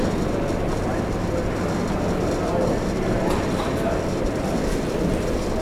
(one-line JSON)
{"title": "Passage Airport to Trainstation, Frankfurt am Main, Deutschland - An empty aisle with anouncements to keep distance", "date": "2020-04-24 16:53:00", "description": "This recording is the first of two, one made when I went to the train station. This aisle is mostly very very busy, but now very very empty...", "latitude": "50.05", "longitude": "8.57", "altitude": "116", "timezone": "Europe/Berlin"}